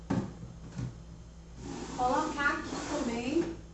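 A single sharp knock a third of a second in as kitchen containers are put onto a cupboard shelf, followed by a woman talking softly.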